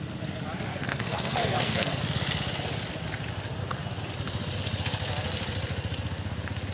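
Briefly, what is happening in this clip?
Motorcycle engines running steadily on the road, with people talking nearby.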